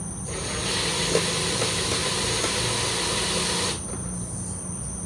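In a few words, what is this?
cordless drill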